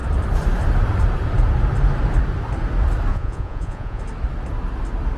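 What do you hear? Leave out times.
Road traffic going by.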